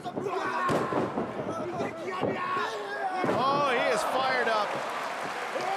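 Wrestlers' bodies slamming onto a wrestling ring's canvas, the clearest thud about half a second in, with a man's loud strained shout about three and a half seconds in over arena crowd noise.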